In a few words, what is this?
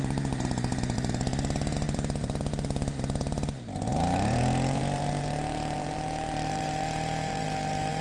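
brush cutter engine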